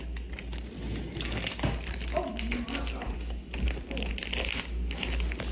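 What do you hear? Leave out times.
A chocolate-bar wrapper crinkling faintly in many small, irregular crackles, with handling noise close to the phone's microphone.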